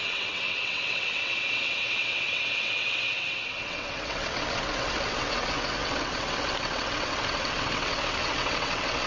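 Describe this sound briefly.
Bus diesel engine idling in its open rear engine bay, belts and pulleys turning.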